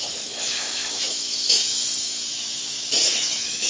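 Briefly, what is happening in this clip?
Compressed air hissing out of pop-up sprinkler heads.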